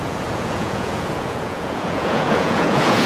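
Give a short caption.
Sea surf breaking and washing over shore rocks.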